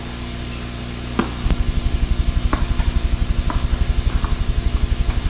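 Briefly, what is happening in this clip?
Tennis balls hit by rackets and bouncing on the court in a large indoor tennis hall, a series of sharp knocks with some ringing after them, over a steady low hum.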